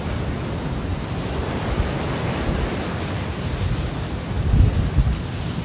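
Ocean surf washing steadily onto the shore, picked up by a phone's microphone. Low wind buffets hit the microphone and swell about five seconds in.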